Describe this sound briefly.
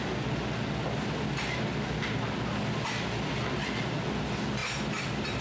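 Metal spatulas scraping and clacking on a teppan griddle as okonomiyaki are pressed and turned.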